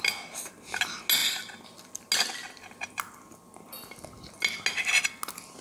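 Metal spoon clinking and scraping against a plate and bowl: a string of sharp, irregular clinks, about eight in all.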